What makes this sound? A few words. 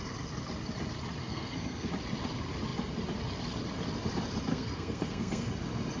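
train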